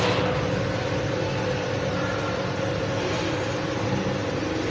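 Steady mechanical hum with several low held tones. A short rushing sound comes just after the start.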